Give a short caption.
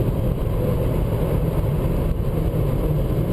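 Renault Mégane RS's turbocharged four-cylinder engine under load at track speed, heard from inside the cabin over steady tyre and wind noise.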